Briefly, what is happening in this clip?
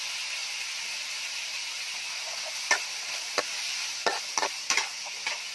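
Pork stir-frying in a steel wok: a steady sizzle with the metal spatula scraping and clinking against the pan.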